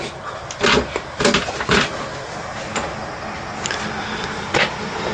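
A few short knocks and clunks as a step ladder is set up and climbed, the loudest about four and a half seconds in, over a faint steady hum.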